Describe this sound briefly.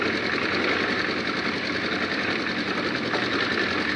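Portable concrete mixer running, its drum turning and churning a wet mix of sand and cement as a steady mechanical noise.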